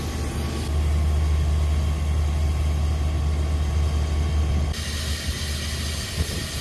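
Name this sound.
rock drill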